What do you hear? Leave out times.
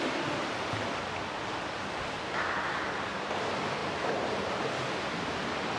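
Steady rushing noise of water in an indoor swimming pool: the surface lapping and splashing around finned swimmers close to the camera.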